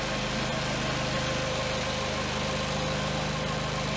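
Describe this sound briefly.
Simplicity 16 GTH garden tractor engine running steadily under the seat.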